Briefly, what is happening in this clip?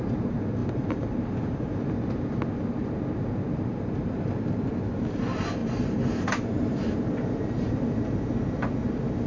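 Inside the cabin of an Airbus A340-300 on final approach: the steady roar of its CFM56 engines and the rushing airflow.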